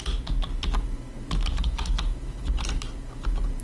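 Typing on a computer keyboard: several runs of quick keystrokes with short pauses between them.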